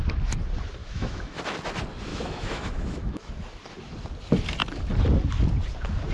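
Wind buffeting the microphone in a low, uneven rumble, with scattered rustles and light knocks from fly line and rod being handled.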